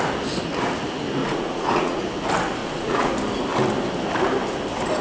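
Hoofbeats of Lipizzaner horses trotting on soft arena footing in a large reverberant hall: a dull, repeated beat roughly every half second.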